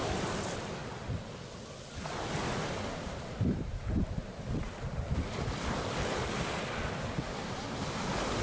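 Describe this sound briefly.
Small Black Sea waves breaking on a pebble beach.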